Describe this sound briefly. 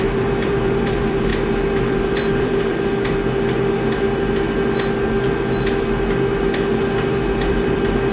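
Short, high beeps from an office photocopier's touchscreen control panel, one for each button press as zoom settings are keyed in, coming irregularly and sometimes in quick runs of two or three. Under them runs a steady low hum.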